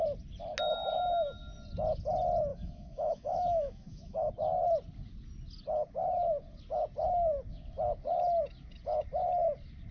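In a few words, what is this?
dove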